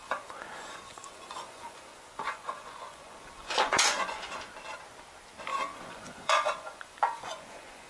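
Scattered clinks and knocks of a recoil starter housing and its plastic pulley being handled while a new pull cord is knotted in. The knocks come about every second or two, and the loudest is about three and a half seconds in.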